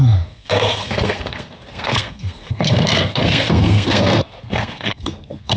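Aluminium-edged flight case being handled: a string of irregular metallic clacks, knocks and clinks as the case is moved and its metal latches and hardware are worked by hand.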